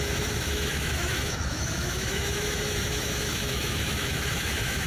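Small racing quadcopter's brushless motors whining faintly at low throttle, the pitch of the whine wavering slightly. It sits over a steady low background hiss and rumble.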